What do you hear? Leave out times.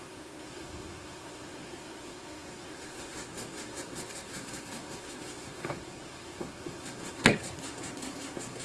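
Pencil hatching on paper.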